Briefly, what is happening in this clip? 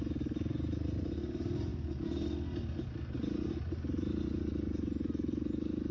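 Trail motorcycle engine running under changing throttle, revving and easing off several times.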